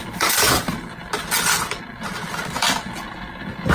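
Plastic blister package of a 1:64 die-cast truck being popped open and handled: a few separate crackling, clicking bursts of stiff plastic and card, the loudest about half a second in.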